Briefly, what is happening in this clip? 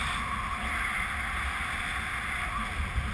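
Rushing airflow over the camera microphone of a speedflyer in fast flight under a speed wing: a steady windy hiss with an uneven low buffeting rumble.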